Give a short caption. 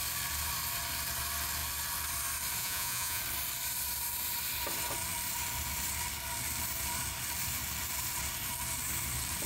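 Green 1-micron 3M radial bristle disc spinning on a rotary handpiece and brushing lightly across silver wire: a steady hiss, with a faint low hum underneath.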